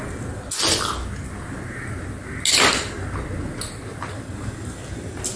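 Close-miked eating of crab and prawn: two short, loud mouth noises about two seconds apart as the meat goes into the mouth, then quieter chewing smacks and clicks.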